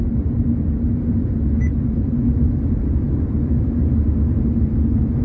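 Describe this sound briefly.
Steady road and engine rumble inside the cabin of a Honda sedan cruising at highway speed.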